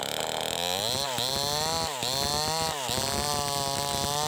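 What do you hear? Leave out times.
Stihl 070 two-stroke chainsaw cutting through a dry dead log, its engine pitch repeatedly rising and falling as the saw is revved and loaded in the cut. The engine drops back briefly a few times between cuts.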